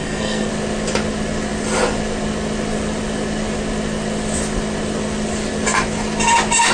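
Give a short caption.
Light metallic clicks and knocks from handling a sheet-metal room heater body and its wire guard grille: a few scattered taps.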